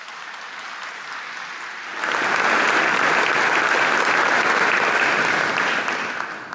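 Audience applauding: light at first, swelling about one and a half seconds in, then dying away near the end.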